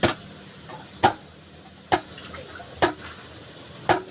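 Digging at the muddy bottom of a deep dug well: five sharp strokes about a second apart.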